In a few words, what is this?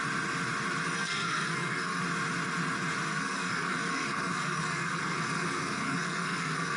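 hiss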